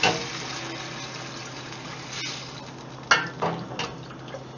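A hot skillet of toasted rice and tomato sauce sizzling as chicken broth is poured in, the hiss dying down as the liquid goes in. A few sharp knocks and splashes come from a measuring cup scooping broth from a stockpot, one near the start and a quick cluster about three to four seconds in.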